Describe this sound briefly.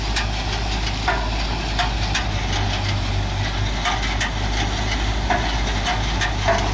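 Punni Grain Cruiser combine harvester running: a steady engine drone with a low hum, scattered knocks and crackles from the machinery.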